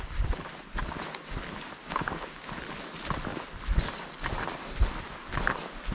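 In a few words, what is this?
footsteps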